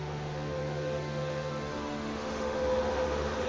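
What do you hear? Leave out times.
Boat motor running steadily with a low hum, growing gradually louder.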